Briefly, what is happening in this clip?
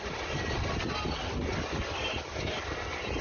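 A large herd of wildebeest running and plunging into a river: hooves thudding, water splashing and animal calls, over steady herd noise, with wind gusting on the microphone.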